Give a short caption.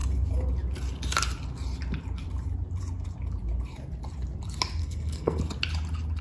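Corgi eating vegetables from a plastic slow-feeder bowl.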